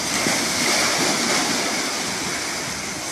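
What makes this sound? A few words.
sea waves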